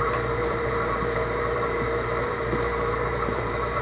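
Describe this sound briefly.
HVAC vacuum pump running steadily, pulling vacuum on a mason-jar catch chamber for one-man brake bleeding.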